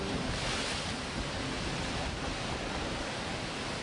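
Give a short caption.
Storm surf breaking over flat coastal rock ledges, a steady rush of crashing waves and foaming water in strong wind.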